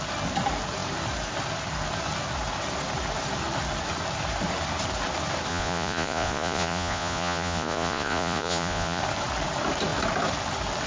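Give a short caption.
Pork belly and aged kimchi sizzling steadily in a pot.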